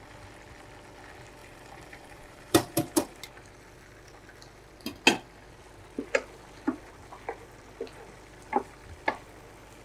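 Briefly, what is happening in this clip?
Meatballs frying in oil in a nonstick pan, a steady quiet sizzle.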